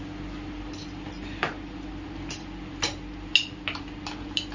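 Steel spatula clinking and scraping against a steel kadhai as a thick paste is stirred: a handful of sharp separate clinks, most of them in the second half, over a low steady hum.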